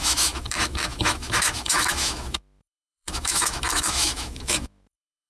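Fountain pen nib scratching quietly across paper in quick cursive strokes. There are two runs of writing with a short break between them, and the sound stops about four and a half seconds in.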